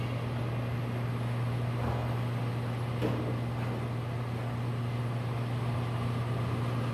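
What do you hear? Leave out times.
Helle circular sawmill running: a steady, loud low machine hum with a hiss that swells and fades several times.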